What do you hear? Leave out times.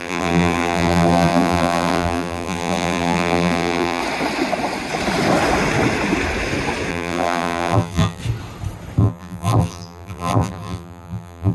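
Small waves washing onto a shore in a steady rush.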